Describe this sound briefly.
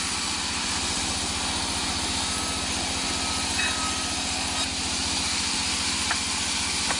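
Sawmill band saw running steadily, with a few faint light knocks of wood being handled.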